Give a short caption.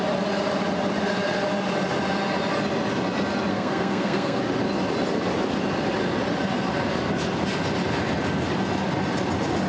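Double-stack intermodal freight train's container-laden well cars rolling past, their steel wheels running on the rails in a steady, unbroken sound with a few held tones running through it.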